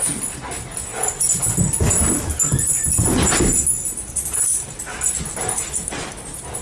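Greyhounds at play: paws thudding and scuffling on carpet as a dog carries a toy past, loudest in the middle, with some dog noises mixed in.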